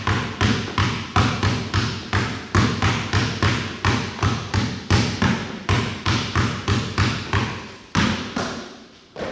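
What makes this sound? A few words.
basketball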